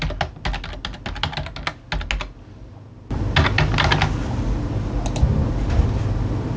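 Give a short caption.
Typing a password on a computer keyboard.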